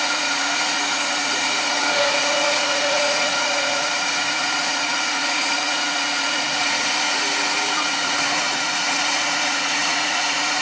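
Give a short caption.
Large milling machine running steadily: an even mechanical hum with several held whining tones over a hiss. A faint extra tone comes and goes a few times.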